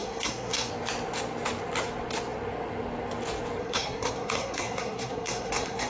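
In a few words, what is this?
utensil on cup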